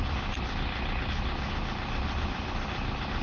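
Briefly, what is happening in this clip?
Level crossing warning alarm sounding steadily while the barriers are down, over a low rumble.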